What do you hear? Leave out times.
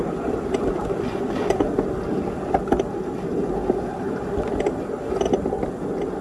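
Ride-on miniature railway train running along its track: a steady rumble of the locomotive's drive and steel wheels on the rails, with scattered sharp clicks.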